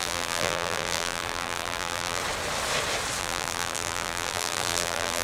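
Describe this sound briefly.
Heavy rain falling steadily, mixed with meat sizzling on a charcoal grill.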